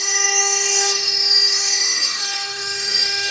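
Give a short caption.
Stone-carving CNC router's spindle running with a steady whine of several held tones while its water-cooled bit cuts into a stone slab, over a hiss of cutting noise.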